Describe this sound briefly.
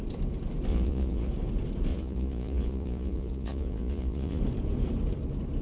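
Cabin noise of a Daihatsu Terios driving at low speed: a steady low rumble of engine and tyres.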